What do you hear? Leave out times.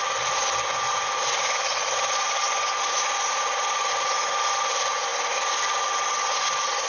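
Film projector running: a steady mechanical whirr with a constant high tone over it.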